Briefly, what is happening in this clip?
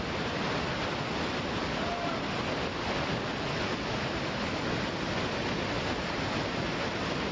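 Steady rushing of whitewater pouring down a steep, boulder-choked creek rapid.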